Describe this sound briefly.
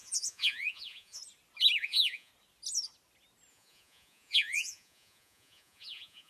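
Songbirds singing.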